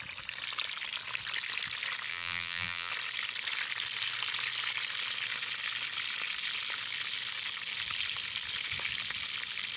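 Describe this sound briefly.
Whole fish sizzling as it fries in hot oil in a small camping pan.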